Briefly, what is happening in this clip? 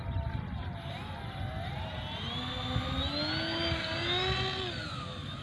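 Radio-controlled float plane's twin propeller motors whining through a takeoff run across water.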